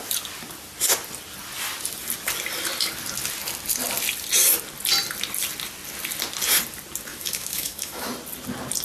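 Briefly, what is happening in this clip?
Close-miked wet eating sounds.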